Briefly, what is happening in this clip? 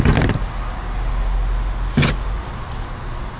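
Short knocks and clicks of a four-barrel carburetor's metal parts being handled.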